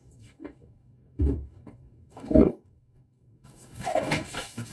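A few separate knocks and clunks from cleaning bottles and the toilet being handled, then, from about three and a half seconds in, a dense scratchy scrubbing inside a toilet bowl.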